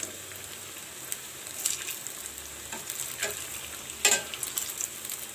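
Batter fritters (bondas) deep-frying in hot oil in a steel pan: a steady faint sizzle with fine crackling, and a few sharper clicks, the loudest a little past four seconds in.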